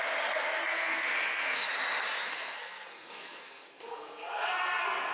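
Several voices talking and calling at once on a badminton court between points, with a short high squeak about two and a half seconds in, typical of shoes on the wooden court, and one voice speaking near the end.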